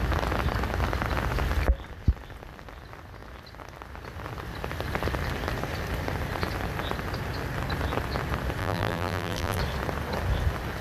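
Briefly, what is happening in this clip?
Steady rain falling on the surface of a flooded river.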